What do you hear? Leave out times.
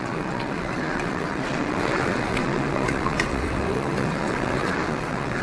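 A spatula stirring sugar syrup in an aluminium pot.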